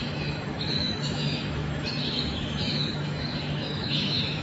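Insects chirring: a chorus of high buzzing bursts, each lasting about half a second to a second, following one after another over a thin, steady, high whine.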